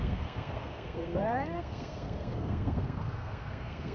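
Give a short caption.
Surf breaking on a sandy beach, under heavy wind rumble on the microphone that swells and fades with the gusts.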